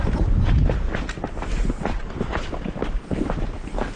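Footsteps of several hikers walking briskly along a dirt and rock track, an irregular run of steps and scuffs, with a low rumble in the first second.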